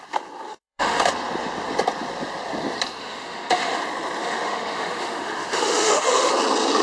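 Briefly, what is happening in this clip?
Skateboard wheels rolling on concrete and asphalt, with several sharp clacks of the board striking the ground.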